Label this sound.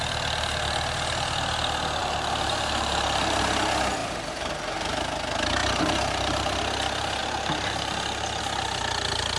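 tractor engine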